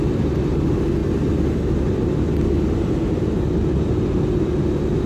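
Steady low road and engine rumble of a car cruising on a highway, heard from inside the cabin.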